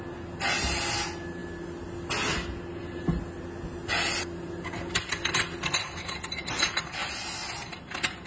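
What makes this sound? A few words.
workshop machinery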